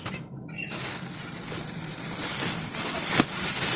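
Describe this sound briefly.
A plastic bag of bird seed rustling and crinkling as it is handled, with a few sharp clicks.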